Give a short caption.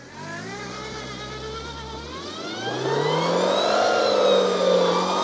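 Opel estate's diesel engine revving hard as its front wheels spin on the muddy hill climb.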